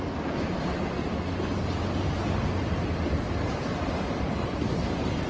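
Freight train flatcars rolling past a grade crossing: a steady rumble of wheels on the rails, with a steady low hum underneath.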